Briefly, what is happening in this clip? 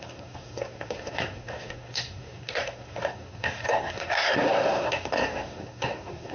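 Hands working SATA cable plugs and a 3.5-inch hard drive inside a sheet-metal NVR case: scattered sharp clicks and taps of plastic connectors and metal.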